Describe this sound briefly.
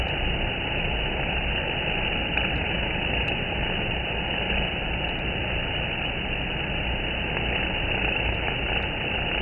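Honeybees buzzing steadily at a wooden hive entrance: an even, unbroken sound with no pauses.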